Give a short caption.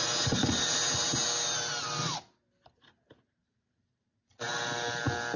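Cordless drill driving a screw through a metal curtain-rod bracket into a drywall anchor.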